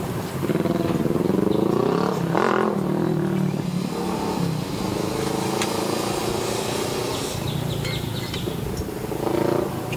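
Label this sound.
engine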